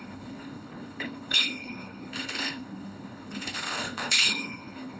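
Iron plates on a pair of plate-loaded dumbbells clanking as they are lifted and handled: three sharp metallic clanks with a short ring, one at the start, one about one and a half seconds in, and the loudest near the end.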